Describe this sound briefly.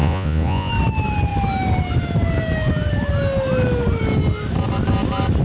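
Emergency sirens.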